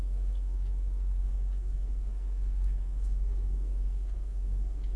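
Steady low hum of background room noise, with a few faint small clicks.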